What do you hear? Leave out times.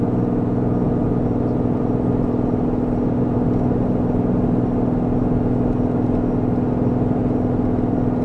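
A vehicle's engine and tyre-on-road noise heard from inside the cabin while it accelerates up a highway on-ramp and climbs.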